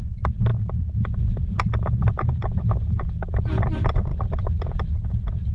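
Vehicle driving fast over a rough, rocky dirt trail, heard from inside the cabin: a steady low rumble of engine and tyres, broken by many irregular sharp knocks and rattles as it hits bumps and stones.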